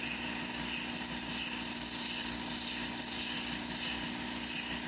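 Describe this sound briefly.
Work Sharp belt sander with the Ken Onion blade grinding attachment, running at its lowest speed, with the serrated edge of a bread knife ground against its narrow abrasive belt. A steady motor hum sits under a hissing grind that pulses rapidly as the scalloped edge passes over the belt.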